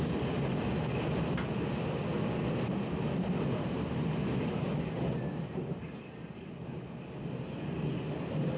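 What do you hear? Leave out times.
Taiwan Railway Fu-Hsing express passenger carriage under way, heard from on board: a steady low rumble of wheels on rail with faint clicking.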